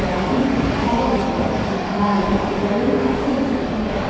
Soundscapes > Urban
Berlin - escalator hard
I recorded this while visiting Berlin in 2022 on a Zoom field recorder. This is the sound of an escalator at one of the metro stations.
traveling, public-transport, fieldrecorder, berlin, germany